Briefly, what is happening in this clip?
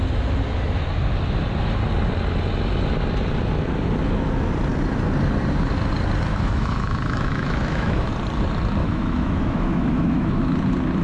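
Street traffic noise: a steady rumble of vehicle engines, with engine hum rising and fading now and then.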